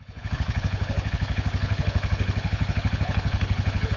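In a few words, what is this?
ATV engine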